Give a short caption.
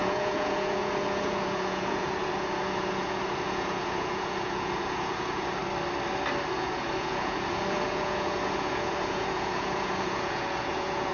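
Ponsse Buffalo Alpine forwarder's 286 hp diesel engine and crane hydraulics running steadily under working load as the crane handles logs. A few sharp wooden knocks sound as logs strike one another.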